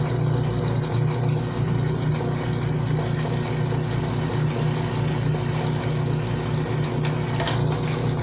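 Benchtop drill press motor running with a steady hum as the bit is fed down into steel, cutting a hole at a feed meant to peel off one continuous pigtail chip. A few light ticks come about seven seconds in.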